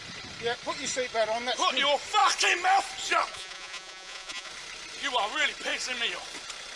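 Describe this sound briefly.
A voice speaking in short loud outbursts, with the low, steady sound of a car idling close by underneath.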